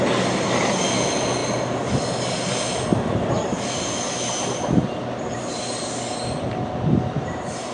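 Southeastern Class 395 'Javelin' electric high-speed train pulling away over curved track, its wheels squealing in high thin tones that come and go while its running fades as it recedes. A couple of short knocks sound in the second half.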